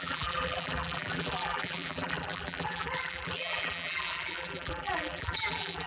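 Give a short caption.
Indistinct chatter of players and spectators echoing in a gym, with a basketball bouncing on the hardwood court.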